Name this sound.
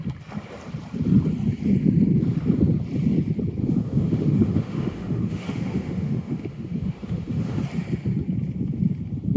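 wind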